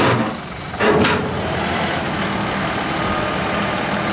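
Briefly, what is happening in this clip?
2022 John Deere 5075E tractor's three-cylinder turbo diesel running as it drives and works the loader.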